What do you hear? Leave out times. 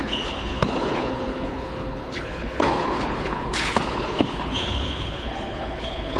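Tennis rally on a clay court.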